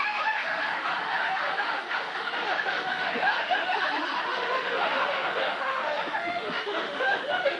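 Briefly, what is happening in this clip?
A room full of people laughing and chuckling at once, many voices overlapping.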